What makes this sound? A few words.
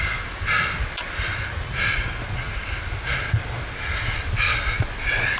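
breathing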